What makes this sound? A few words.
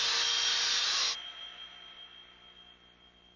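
hiss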